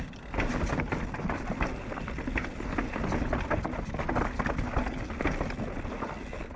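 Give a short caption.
Mountain bike riding fast down a rough dirt trail: continuous rush of tyres and wind on the helmet camera, with frequent clattering knocks from the bike over roots and rocks.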